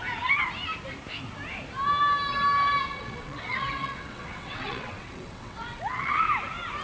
Soundscapes > Urban
Sounds from a busy playground/park whilst walking the dog.